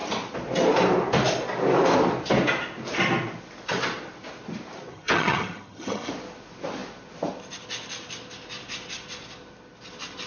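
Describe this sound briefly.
Lemon zest being grated with a rasp grater over a steel saucepan: many short scraping strokes.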